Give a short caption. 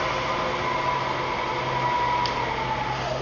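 Lagun FTV-4E milling machine head running with the spindle in low range: a steady motor hum and whine.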